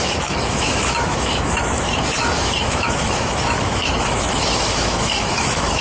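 Footsteps while walking on a concrete sidewalk: faint light clicks about every half second, one sharper than the rest about two and a half seconds in, over a steady outdoor hiss.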